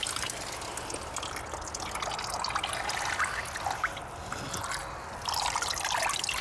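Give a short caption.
Water splashing and trickling in a busy, irregular patter.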